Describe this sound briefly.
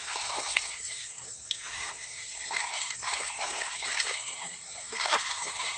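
Shallow muddy water splashing and sloshing as people wade and grope by hand among reeds for fish.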